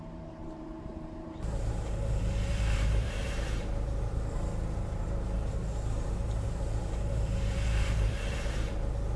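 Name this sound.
outboard motor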